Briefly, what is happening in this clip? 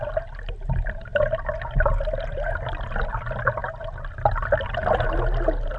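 Lake water rushing and gurgling around an underwater GoPro Hero3 in its waterproof housing, mounted under a kayak. The sound is muffled and swells and fades unevenly, with a low rumble beneath.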